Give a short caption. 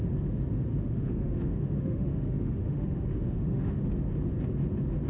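Steady low drone inside the cabin of an Airbus A321neo in flight: engine and airflow noise, with a few faint clicks.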